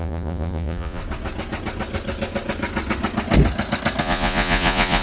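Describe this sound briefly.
Skoda Rapid's 1.6 TDI CXMA four-cylinder diesel idling with a rhythmic knock: the engine is knocking and is being sold as faulty.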